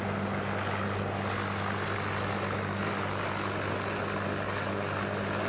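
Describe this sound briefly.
UH-1Y Huey twin-turbine helicopter running on the ground with its rotors turning: loud, steady rotor and turbine noise over a low, even hum.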